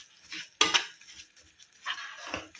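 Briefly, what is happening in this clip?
Spatula scraping and knocking against a non-stick kadhai while lumps of jaggery are stirred in ghee to melt into syrup. Irregular scraping strokes.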